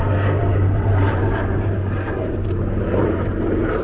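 Steady low engine drone, with a few light clicks in the second half.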